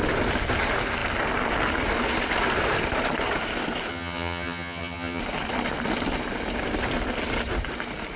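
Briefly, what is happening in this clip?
Mountain bike rolling fast down a dirt singletrack: tyre noise and rattling of the bike over dirt and loose rocks, with a steady low rumble of wind buffeting the microphone.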